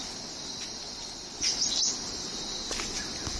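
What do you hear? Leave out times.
Steady, faint high-pitched insect chorus.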